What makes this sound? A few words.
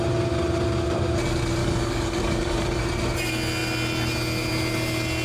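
thickness planer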